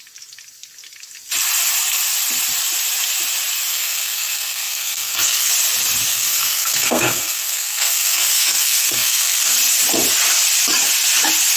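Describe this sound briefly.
Grated carrots sizzling in hot ghee in a metal kadhai, stirred with a steel spoon that clinks and scrapes against the pan over and over.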